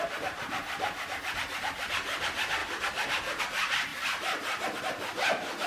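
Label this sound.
wall scrubbing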